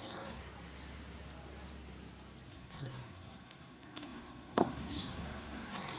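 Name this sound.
bird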